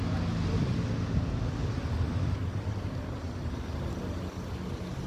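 Street traffic: a car engine running close by, strongest in the first half and easing off after about three seconds, over steady road noise.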